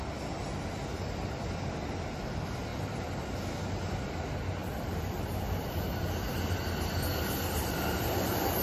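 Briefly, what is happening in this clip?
JR East E233-series Chūō Line electric commuter train passing: a steady rumble of wheels on rail with a faint whine that slides in pitch.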